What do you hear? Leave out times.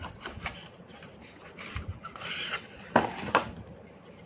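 Cardboard phone box and its paper inserts being handled: the lid sliding off, paper and card rustling and scraping, and scattered clicks and taps. A few sharp knocks stand out.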